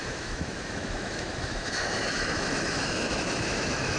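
Ocean surf washing up onto the beach, the wash growing louder about two seconds in as a wave breaks and runs in.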